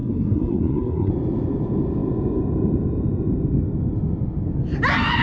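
A steady deep rumble, then near the end a high scream that rises briefly in pitch and then holds.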